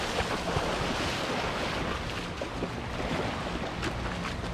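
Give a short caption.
Small waves washing in over a sandy beach in a steady rush, with wind buffeting the microphone in a low rumble.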